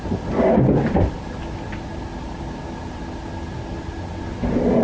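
Two short clusters of knocks and rustling, about a second in and again near the end, like a door or cupboard being handled, over a faint steady hum.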